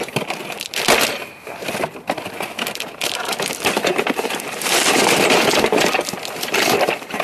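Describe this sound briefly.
Cardboard box being handled and pulled open, crackling and rustling, with irregular sharp knocks as a trolley jack is taken out of it.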